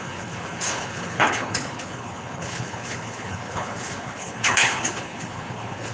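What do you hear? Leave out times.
CNC laser cutting machine cutting sheet metal: a steady machine noise with short, loud hissing bursts.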